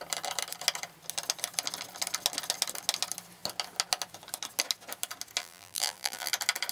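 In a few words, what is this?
power drill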